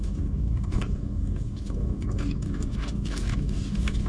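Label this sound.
water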